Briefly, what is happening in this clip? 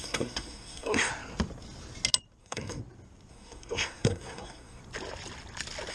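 A hooked musky splashing and thrashing at the surface beside a kayak as it is scooped into a landing net, with scattered knocks and clicks of rod, net and gear against the kayak.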